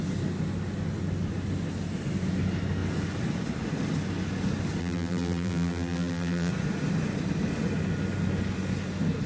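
Diesel engine of a crawler rice combine harvester running steadily while it harvests, a constant low drone.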